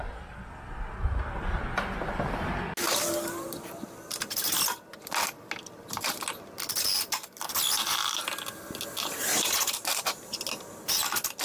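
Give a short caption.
A cordless DeWalt power driver runs in a series of short bursts, with brief pauses between them, as it drives screws through a PVC pipe cover into the underside of a camper.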